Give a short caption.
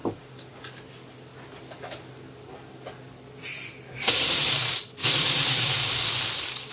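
Lego pneumatic inline-12 engine running on compressed air: a fast, dense rattle from the cylinders and valves over a steady hiss of exhausting air.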